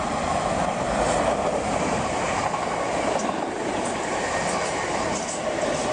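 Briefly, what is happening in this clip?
Greater Anglia Class 379 and Class 317 electric multiple-unit trains running through a station: a steady rumble of wheels on the track with a faint whine. The loudness swells and fades as each train approaches and passes close by.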